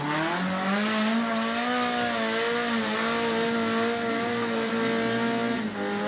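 Small four-wheel-drive off-roader's engine revved hard and held at high revs while the vehicle drives through a deep muddy rut under load. The pitch climbs quickly at the start, holds steady, and dips briefly about five and a half seconds in before rising again.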